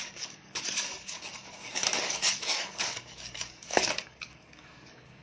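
Plastic takeaway food containers being handled: lids and tubs rustling and crinkling in short bursts, with a sharp click about three and a half seconds in.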